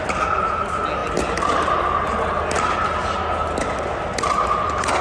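Pickleball play: sharp, irregular pops of paddles striking the hard plastic ball and the ball bouncing on the court, a dozen or so in a few seconds. A high steady tone comes and goes behind them.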